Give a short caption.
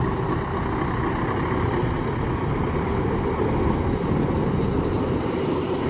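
Heavy lorries pulling away one after another in a convoy, a Scania tractor unit, a Volvo with a low-loader trailer and a MAN truck, their diesel engines running in a steady, unbroken mix.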